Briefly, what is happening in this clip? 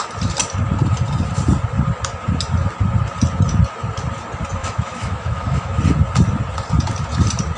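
Snap-off utility knife cutting thin printed cardboard of a toothpaste box.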